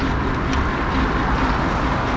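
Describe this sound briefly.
Steady wind and rolling noise on a bicycle-mounted action camera while riding along a paved cycle path.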